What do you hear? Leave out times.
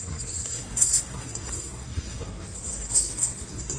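Metal bracelets jingling in short, irregular clusters over a low background rumble.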